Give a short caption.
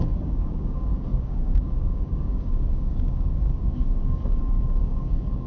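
Car driving along a paved road, heard from inside the cabin: a steady low rumble of engine and tyres, with a thin steady whine and a few sharp clicks.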